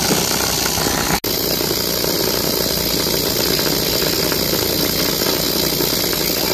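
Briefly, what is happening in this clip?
Stuart ST single-cylinder oscillating model steam engine running steadily on steam with a fast, even beat.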